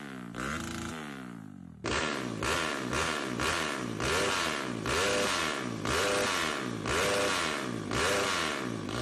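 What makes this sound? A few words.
motorcycle exhaust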